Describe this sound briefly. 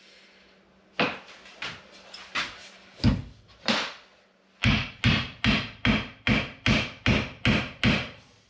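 Sharp wooden knocks as an axe is tapped down to seat its head and the ash wedge in the maple haft for a tight fit.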